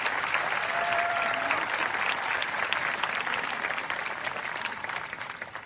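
Applause from a large audience, with a faint whistle about a second in, dying away over the last second or so.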